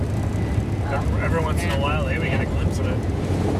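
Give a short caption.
Camper van driving on a rough gravel road, heard from inside the cabin: a steady low engine and tyre drone with scattered knocks and rattles from the road surface.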